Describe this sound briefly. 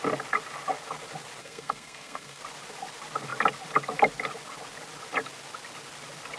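Small waves lapping and slapping irregularly against a plastic kayak hull, making quick, uneven little splashes and taps.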